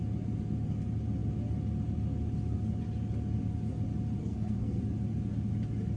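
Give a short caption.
Cabin noise of a Boeing 777-300ER's GE90 engines at low power while the aircraft moves on the ground.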